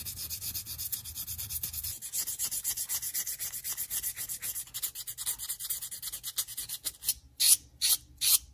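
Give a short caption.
Metal chuck shell of a Stanley egg beater drill being rubbed back and forth by hand on fine-grit sandpaper: quick scratchy strokes.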